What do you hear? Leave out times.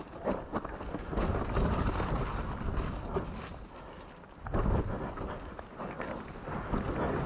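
Mountain bike ridden fast down a wet, muddy forest trail: a steady rumble of wind and tyre noise on the action camera's microphone, with sharp knocks and rattles as the bike hits roots and bumps.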